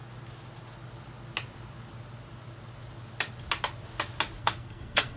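Plastic snap-fit clips of a Samsung RF511 laptop's bottom case cover clicking loose as the panel is pried off: a single click, then a quick run of about seven sharp clicks, the last the loudest.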